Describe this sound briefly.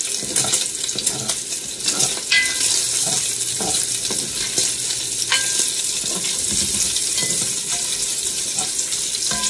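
Bacon sizzling and crackling as it fries in an enameled cast iron Dutch oven.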